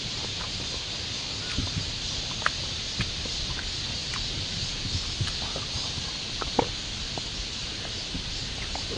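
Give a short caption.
A steady high hiss with scattered short faint clicks and chirps.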